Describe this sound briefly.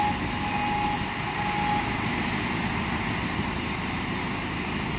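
Heavy construction machinery running with a steady low engine rumble.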